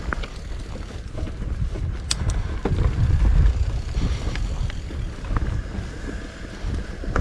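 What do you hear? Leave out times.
Mountain bike riding on a dirt trail.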